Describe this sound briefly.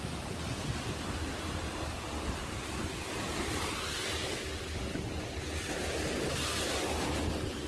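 Shallow ocean surf washing in over sand, with wind rumbling on the microphone.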